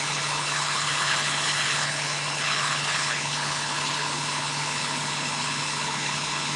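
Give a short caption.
Hand-held hair dryer running steadily as hair is blow-dried over a round brush, a constant rush of air with a steady whine.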